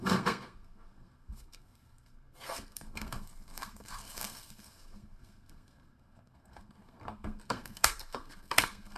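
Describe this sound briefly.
Hands opening a metal trading-card tin and its cardboard box: scattered knocks and clicks as the box and tin lid are handled, with two longer sliding sounds in between.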